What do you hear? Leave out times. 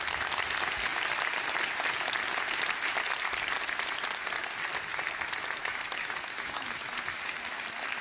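Audience applauding: a few scattered claps.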